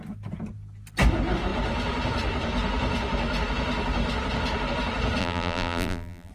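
1984 GMC 3500's small-block 350 V8 starting from cold: the starter cranks briefly, the engine catches with a sudden loud burst about half a second in, runs roughly for about five seconds, then dies away. Cold start after weeks sitting in freezing weather, on a rebuilt Quadrajet carburettor whose choke the owner doesn't think is set right, so it needs the pedal pumped to keep running.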